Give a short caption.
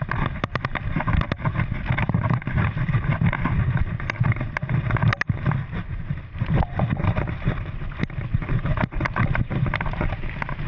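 Mountain bike ridden fast down a dirt forest singletrack: a continuous rumble of tyres on the trail and rushing noise on the microphone, broken by frequent sharp rattles and knocks as the bike jolts over bumps.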